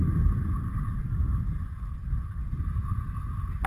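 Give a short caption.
Skis sliding over packed snow while towed up a Poma button lift, with wind rumbling on the microphone in uneven gusts.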